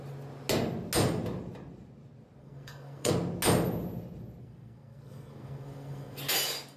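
Sharp metal-on-metal strikes on the sheet-steel quarter panel of a 1964 Impala, each ringing briefly: two pairs of blows, then a single one near the end, as a flat steel bar is worked against the panel edge at the fuel-filler opening. A low steady hum runs underneath.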